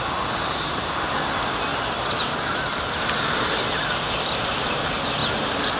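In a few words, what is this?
outdoor ambience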